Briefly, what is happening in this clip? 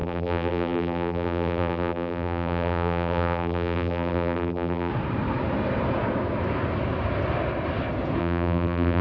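Airbus A340's four CFM56 turbofans at takeoff thrust during the takeoff roll and rotation.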